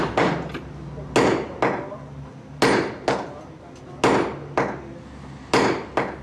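Hammer blows struck in a steady rhythm of pairs, a heavier blow followed by a lighter one, about every second and a half, each ringing briefly.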